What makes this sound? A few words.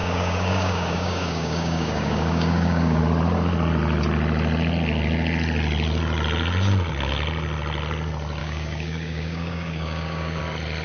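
4x4 engine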